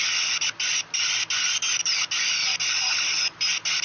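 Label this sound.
waterfall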